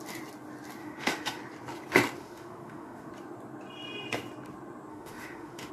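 Cardboard and paper phone packaging being handled: a few sharp clicks and taps as the paper insert and the phone box are moved, the loudest about two seconds in.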